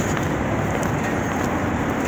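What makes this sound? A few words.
street traffic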